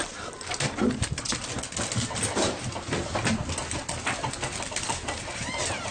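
Dogs' claws clicking and tapping on a tile floor as they walk in, a quick irregular patter of light clicks.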